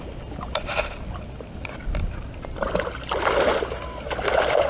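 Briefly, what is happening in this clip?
Water splashing and sloshing as a keepnet full of fish is worked through the shallows at the lake's edge.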